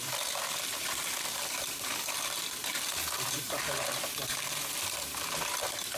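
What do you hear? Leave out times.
Clams in their shells clattering against each other and the pot as they are stirred with a wooden spatula, over a sizzling pan.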